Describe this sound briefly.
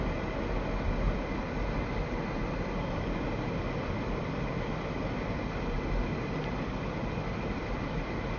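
Road and engine noise inside a Mercedes-Benz car's cabin while driving along a street: a steady low rumble.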